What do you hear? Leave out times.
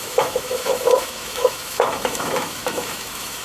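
Root vegetables and tomato paste sizzling in a hot cast-iron Dutch oven while a wooden spoon stirs them.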